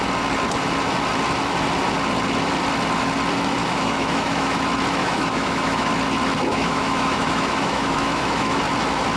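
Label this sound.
tractor engine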